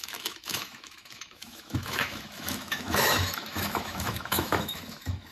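Rummaging through a cardboard box of Christmas decorations: irregular knocks, clatters and rustles of wicker baskets, light strings and a plastic bag of ornaments being shifted by hand, the loudest a sharp knock a little under three seconds in.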